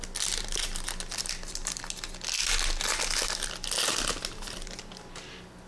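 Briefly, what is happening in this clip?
A foil baseball-card pack wrapper being torn open and crinkled by gloved hands.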